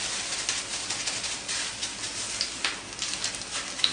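Egg-and-yellow-cheese patties frying in hot fat in a frying pan: a steady sizzle with occasional crackles. The sizzle is the sign that the fat is hot enough for frying.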